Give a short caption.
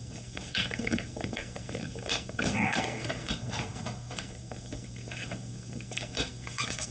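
Irregular light clicks, taps and scrapes of the plastic Alta Labs AP6 Pro access point against its ceiling mounting bracket as it is pressed, slid and twisted without latching into place.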